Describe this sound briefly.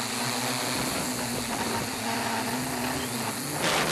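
Tarot 680Pro hexacopter's six motors and propellers running at flight power, a steady whirring hum whose pitch wavers as it takes off and climbs, heard from the onboard camera. Gusty wind rushes across the microphone throughout.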